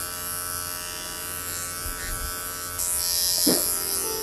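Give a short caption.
Wahl Creativa cordless dog clipper with a 15 blade running with a steady buzz as it clips through a toy poodle's curly groin coat.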